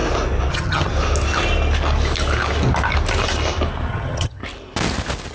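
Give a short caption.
Eating sounds: crisp fuchka (pani puri) shells crackling and crunching as they are handled and bitten, with chewing.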